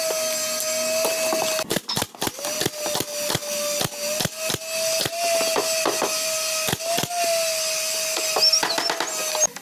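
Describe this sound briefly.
A nail gun firing brads into wooden boards.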